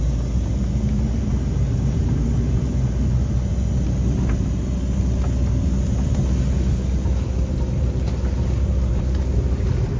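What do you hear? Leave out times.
Strong gale-force wind buffeting the microphone on a sailboat, a continuous heavy rushing over a steady low drone.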